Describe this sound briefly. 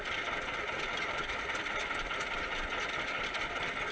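Vintage tractor engine running steadily under way through a hayfield, with a fine even pulse from its firing.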